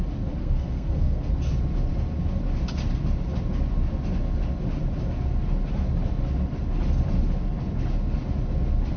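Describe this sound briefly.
Diesel locomotive No. 4266 running along the track, heard from inside its cab: a steady engine rumble with a faint steady whine.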